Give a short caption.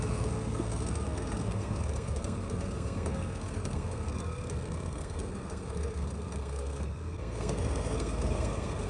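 Combine harvester's diesel engine running steadily, with a continuous mechanical clatter from its working parts, while the machine sits stuck in mud.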